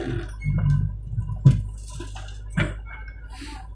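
A backhoe loader at work: scattered clicks and knocks from the machine, the sharpest a little under two seconds in, over a low steady hum.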